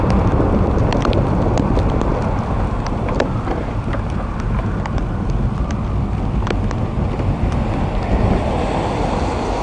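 Wind buffeting a camera microphone wrapped in a Ziploc sandwich bag: a steady low rush with scattered sharp ticks, easing off near the end as the ride slows almost to a stop.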